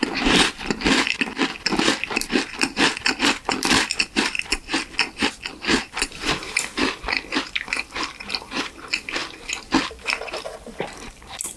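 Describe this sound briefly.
Close-up chewing and crunching of a crisp cookie, a dense run of crackly bites.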